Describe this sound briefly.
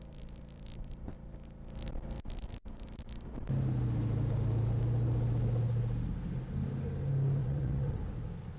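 Jet boat running at speed: a steady engine drone under the rush of the water jet and spray.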